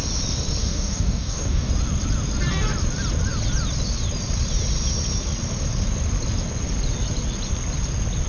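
Outdoor pond-side ambience: a steady, high-pitched drone of insects over a low, even rumble, with a short run of small bird chirps about two to four seconds in.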